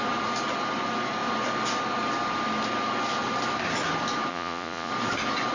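Steady kitchen background hum with a faint constant high whine, broken by a few light clicks and knocks, the sharpest about three and a half seconds in.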